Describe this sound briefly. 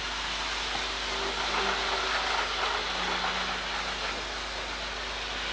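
OO gauge model InterCity 125 (HST) train running along the track: a steady whirring hiss of its motor and wheels, with a faint hum that comes and goes.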